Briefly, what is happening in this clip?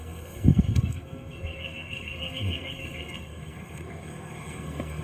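Handling of an aluminium antenna tube and wooden slats as the tube is pushed through a drilled hole.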